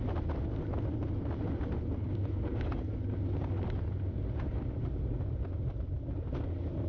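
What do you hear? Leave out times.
Small boat's engine running steadily at cruising speed, with wind buffeting the microphone and the hull slapping through the chop in frequent sharp knocks.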